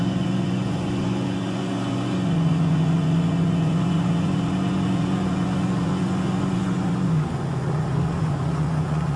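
Old Dodge pickup's engine pulling steadily under acceleration, heard from inside the cab. Its note drops twice as the truck shifts up, once about a quarter of the way in and again about two-thirds of the way in, and is less even after the second shift.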